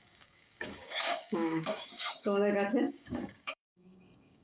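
Metal spatula stirring and scraping a dry puffed-rice mixture around a kadai: a run of scrapes and clinks that cuts off suddenly about three and a half seconds in.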